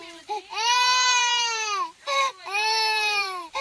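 Toddler crying: two long wails broken by short gasping cries.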